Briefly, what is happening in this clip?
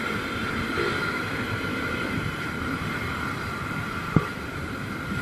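Wind noise on the microphone of a moving motorcycle.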